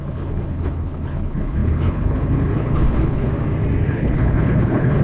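Mercedes-Benz Citaro city bus engine running at a steady low idle, then pulling harder and growing louder from about one and a half seconds in as the bus moves off, with a couple of faint clicks.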